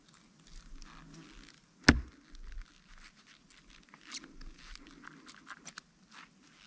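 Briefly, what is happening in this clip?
Tip of a Hultafors OK4 Scandi knife struck into a tree's wood in a tip-temper test.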